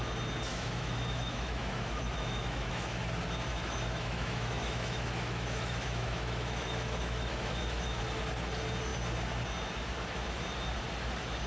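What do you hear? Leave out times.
Steady low hum and rumble of a large factory hall's background machinery.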